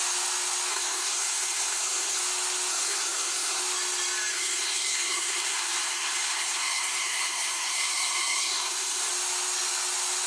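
Band saw running steadily, its blade cutting through 11-gauge steel plate.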